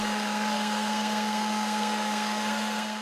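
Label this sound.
bubble machine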